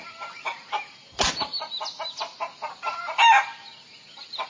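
Chickens: a chick peeping repeatedly in short high chirps around a hen, with a louder, lower call about three and a half seconds in. Two sharp clicks come at the start and about one and a half seconds in.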